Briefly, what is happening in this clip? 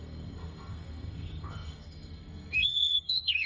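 Orange-headed thrush singing.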